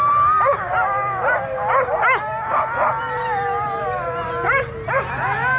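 Many harnessed sled dogs giving long drawn howls over short sharp yips and barks, all at once and without pause. This is the excited din of a team waiting at the start line, eager to run.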